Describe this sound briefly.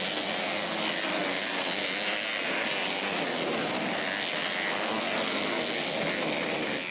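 Modified 125 cc four-stroke underbone motorcycles racing on a dirt track, their engines revving hard and rising and falling in pitch as the riders work the throttle, over a crowd's noise.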